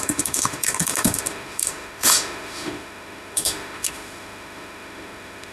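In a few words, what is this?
computer keyboard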